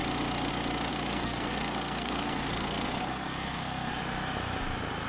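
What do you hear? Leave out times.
Woodland Mills HM122 portable bandsaw mill running, its small gasoline engine driving the band blade through a cedar log.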